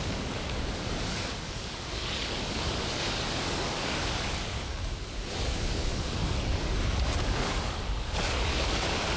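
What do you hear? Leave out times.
Ocean surf washing in the shallows.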